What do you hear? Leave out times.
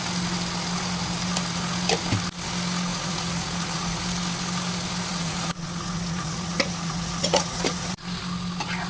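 Chicken curry simmering and sizzling in a kadai on a gas stove, over a steady low hum, with a few clinks of the steel lid and utensils.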